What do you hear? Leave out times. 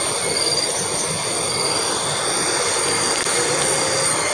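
Steady high-pitched drone of insects, several trilling at different pitches.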